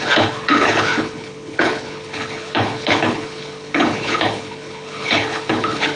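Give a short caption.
Wooden spatula stirring potato cubes and peas in a nonstick kadai: irregular scrapes and knocks of wood against the pan, over a faint steady hum.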